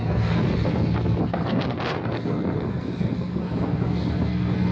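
Aircraft engine running close by, a steady low hum, with wind buffeting the microphone and a few short knocks.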